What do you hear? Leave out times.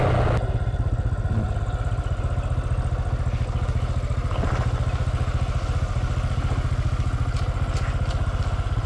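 Motorcycle engine running on the move, with heavy wind rushing over the microphone.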